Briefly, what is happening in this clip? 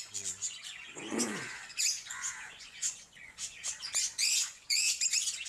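Lovebirds chirping and squawking in many short, sharp, high calls in quick succession.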